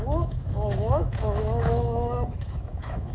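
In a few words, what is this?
voice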